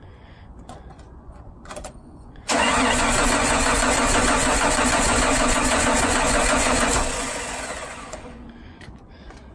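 Starter cranking the Jeep TJ's 4.0-litre straight-six in steady, even pulses for about four and a half seconds. The engine never catches and the cranking stops with a short fade. This is a crank-no-start: the injectors have no power because of a blown fuse.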